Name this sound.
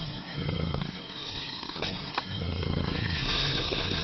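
cat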